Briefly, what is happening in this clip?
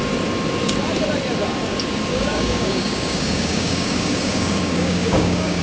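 Drilling rig floor machinery running steadily: a low, even hum with a faint steady whine.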